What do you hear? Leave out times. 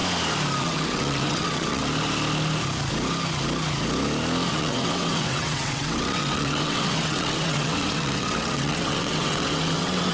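Quad bike (ATV) engine running under way, its revs rising and falling over and over with the throttle.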